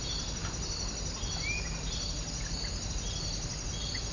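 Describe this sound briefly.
Insects chirping steadily in a high, evenly repeating pulse over a constant high hiss.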